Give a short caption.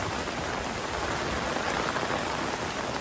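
Heavy rain falling steadily, a dense even hiss of drops on surfaces that swells and eases slightly now and then.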